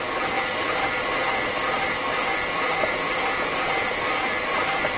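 A steady, even rushing hiss of background noise that holds unchanged throughout, with no distinct knocks or other events.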